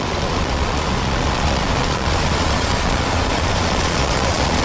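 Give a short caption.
Street traffic: cars passing on a wet street.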